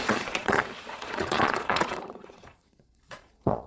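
A cardboard advent calendar box being handled and its molded insert tray pulled out: a dense run of rustling, scraping and small clattering as loose cosmetic products shift inside, then a single knock near the end.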